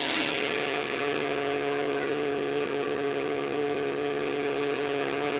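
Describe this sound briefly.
Self-service coin-operated car wash machine running.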